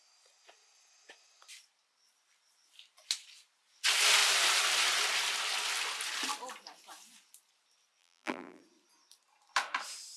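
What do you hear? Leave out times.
Water poured from a plastic bucket into a large metal cooking pot set over a wood fire.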